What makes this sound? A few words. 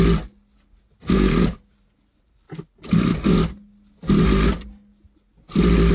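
sewing machine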